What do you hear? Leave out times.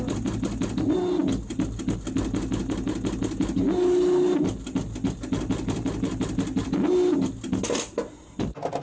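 JUKI PLK-J360 industrial programmable pattern sewing machine stitching at speed.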